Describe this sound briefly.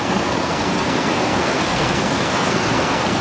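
Freight train of covered hopper wagons passing through at speed on the near track.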